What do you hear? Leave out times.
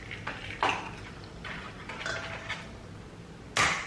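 Eggs knocked on the rim of a stainless steel mixing bowl and broken open over butter: a few sharp knocks with softer shell crackles and clicks between them.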